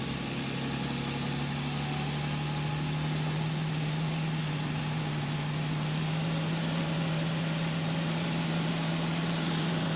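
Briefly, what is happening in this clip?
Diesel engine of a Bell 4206D tractor pulling a Soilmax tile plow, running steadily under load.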